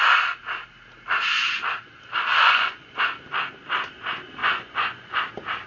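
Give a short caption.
Steam-locomotive sound from a Wheeltappers DCC sound decoder in a Hornby GWR Dean Single model, played through its sugarcube speaker.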